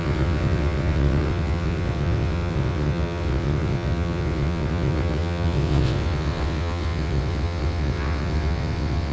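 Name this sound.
engine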